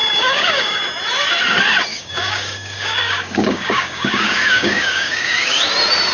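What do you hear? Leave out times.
Traxxas Summit electric RC crawler truck's motor and gearbox whining, rising and falling in pitch with the throttle as it crawls over rocks. Scattered knocks and clicks come through as it works over the stone.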